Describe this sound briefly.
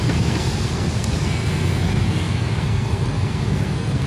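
Steady hum of road traffic.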